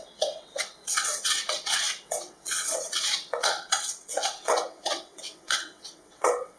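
Metal spoon stirring a dry rice-flour mix in a stainless steel bowl: quick repeated scraping strokes of spoon on steel and flour, which stop about six and a half seconds in.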